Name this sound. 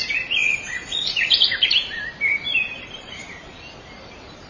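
songbird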